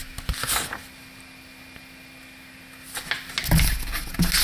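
Soft rustles and taps of a thin picture book being handled and its pages turned close to a microphone, with a quiet gap in the middle and a few low bumps in the second half.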